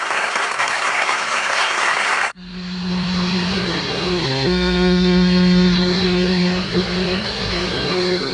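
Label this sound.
milling machine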